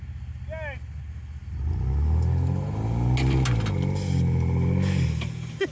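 Off-road vehicle engines revving under load for about three and a half seconds, rising and then easing off, as a Ford Bronco pulls a Ford Explorer Sport Trac stuck in sand out on a tow strap.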